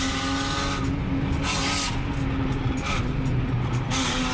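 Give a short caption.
Car engine and road noise inside a moving car's cabin: a steady droning hum.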